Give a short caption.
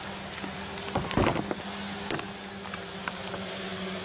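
Rain falling steadily on reeds and leaves: an even hiss with irregular sharp drops striking close by.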